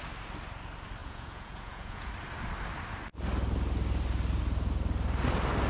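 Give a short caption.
Small ocean waves breaking and washing up a sandy beach.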